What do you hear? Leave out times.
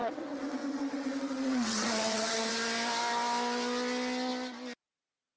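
Osella PA9/90 sports-prototype race car engine at full throttle, its pitch climbing through each gear and dropping sharply at every gear change, a dozen or so shifts in all.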